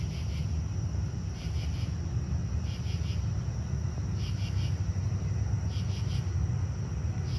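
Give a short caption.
Insects calling.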